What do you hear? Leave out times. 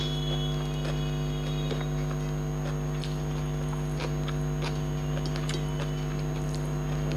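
A steady electrical hum, with faint chewing and small clicks of a person eating rice by hand.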